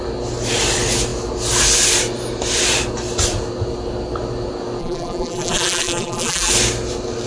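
A few soft breaths close to the microphone, in pairs, over a faint steady hum, with a couple of faint clicks about three seconds in.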